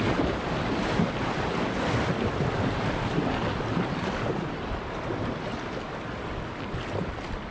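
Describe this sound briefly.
Shallow river riffle rushing and splashing around a kayak as it is paddled through, with water slapping the hull and paddle strokes.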